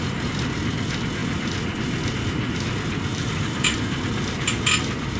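Steady low indoor room hum with a few short, faint clicks about three and a half and four and a half seconds in.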